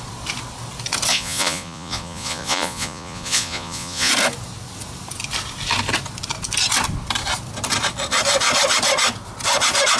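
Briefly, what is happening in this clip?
Metal scraping and clicking as a thin rod is worked into the cut seam of a metal scooter muffler to pry the shell apart, in irregular strokes.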